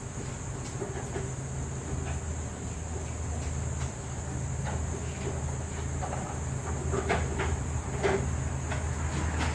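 A steady low hum with a faint high whine above it, and scattered light clicks and knocks that come more often in the second half.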